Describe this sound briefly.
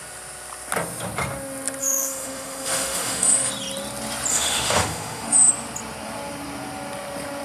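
Caterpillar 299D3 compact track loader's 98 hp diesel engine running with a steady drone as the machine drives and turns on gravel, with several short high squeals and a few sharp clunks along the way.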